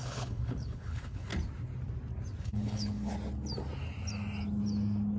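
A steady low hum with a droning tone joining about two and a half seconds in, one sharp knock about a second in, and birds chirping in short repeated calls.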